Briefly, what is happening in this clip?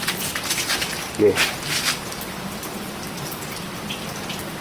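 Scattered knocks and clatter from a small wooden catapult being handled on concrete.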